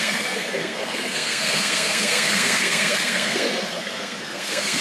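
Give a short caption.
Summer insect chorus.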